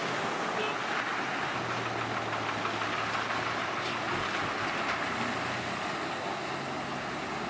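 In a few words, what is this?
rushing water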